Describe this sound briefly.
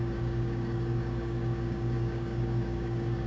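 Carrier heat pump outdoor unit running with a steady hum and a constant tone, not yet switching into defrost, a failure the technician puts down to a bad defrost board.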